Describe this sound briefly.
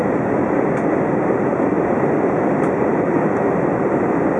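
Steady cabin noise of an Airbus A320 descending to land, heard from a window seat beside the engine: an even rush of engine and airflow noise.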